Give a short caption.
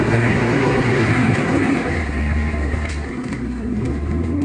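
Off-road SUV engine revving in repeated surges while crawling over rock and mud, with a rushing hiss that comes with the revs.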